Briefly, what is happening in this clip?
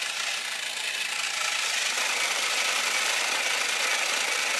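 Battery-operated Thunder Robot toy walking.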